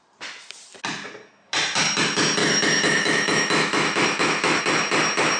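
Claw hammer striking a tool held against ceramic wall tiles, chipping the old tiling off a kitchen wall. It starts with a couple of single knocks, then about one and a half seconds in settles into fast, even strikes at roughly five a second.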